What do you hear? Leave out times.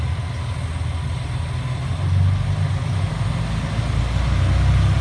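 Limited express diesel multiple unit departing.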